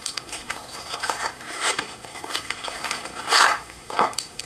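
Cardboard knife box and paper manual being handled: scattered light taps and rustles, with a louder rustle about three and a half seconds in and a shorter one just after.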